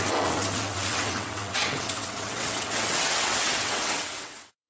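Kitchen background noise: a steady low hum with hiss and a couple of light knocks or clatters, like a drawer or cupboard, then the sound cuts off abruptly near the end.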